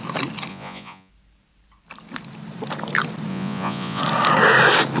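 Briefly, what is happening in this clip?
Close-miked eating sounds: wet chewing, lip smacking and finger licking on chicken nuggets and sauce-covered cheese fries.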